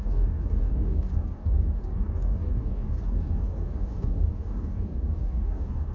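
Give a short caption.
Steady low rumble of a car driving slowly on a snow-covered road, heard from inside the cabin.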